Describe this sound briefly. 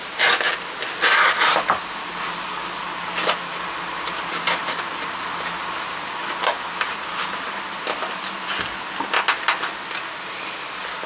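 Hand-made hunting knife slicing through sheets of paper: irregular short, crisp cuts and paper rustles.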